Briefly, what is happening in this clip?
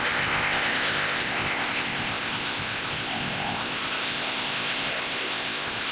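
HO-scale model trains running on the layout.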